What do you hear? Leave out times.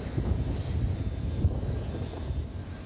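Airbus A321 airliner's jet engines passing overhead on landing approach with gear down: a steady low rumble with a thin high whine riding over it.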